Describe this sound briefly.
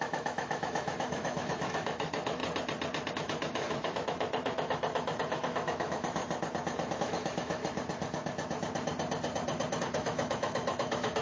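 Hyundai crawler excavator's hydraulic rock breaker hammering rock.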